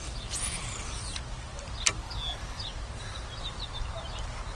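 Wind rumbling steadily on the microphone, with one sharp click about two seconds in and a few faint high chirps.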